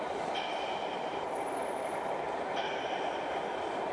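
Model diesel locomotive and its wagons running along a model railway layout over a steady background din. A thin high squeal comes and goes twice.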